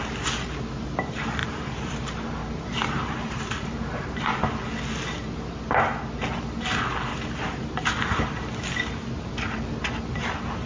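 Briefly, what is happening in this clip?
A spatula stirring dry flour and grain cereal in a glass mixing bowl: repeated scraping swishes with clicks of the spatula against the glass.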